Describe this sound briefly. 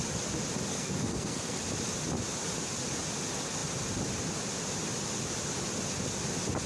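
Steady, loud rushing of glacial meltwater, an even noise of water with no break or change.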